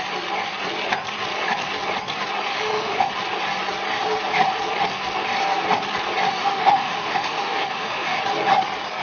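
Hand-held immersion blender running steadily in its plastic beaker, with a constant motor whine, blending powdered milk, sugar and hot water. A few light knocks come through at irregular moments.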